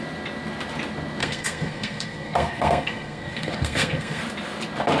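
Scattered clicks and light knocks of hands handling a Compaq Presario 2200 desktop's case, gripping its plastic front bezel. A few soft clicks come early, louder knocks around halfway, and the loudest knock near the end.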